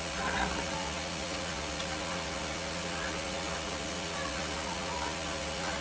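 Steady electrical mains hum, a low buzz with several overtones held at an even level.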